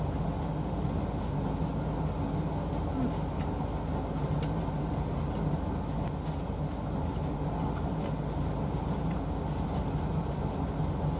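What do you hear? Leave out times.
A steady low hum runs throughout.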